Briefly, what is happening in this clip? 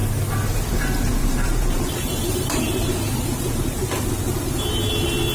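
Potato pakoras in gram-flour batter deep-frying in hot oil in an aluminium kadai, a steady sizzle.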